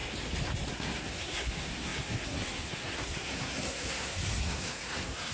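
Wind buffeting the microphone: a continuous rushing noise with irregular low rumbling gusts, and faint distant voices underneath.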